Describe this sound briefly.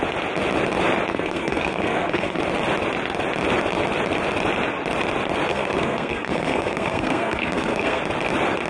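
Fireworks display.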